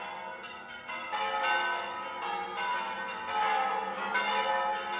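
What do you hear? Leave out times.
The bells of the Mosque-Cathedral of Córdoba's bell tower pealing together for a feast day: many overlapping strikes that ring on into one another.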